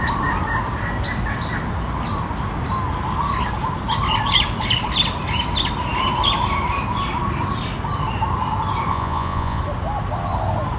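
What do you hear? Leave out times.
Birds chirping and chattering continuously over a low steady hum.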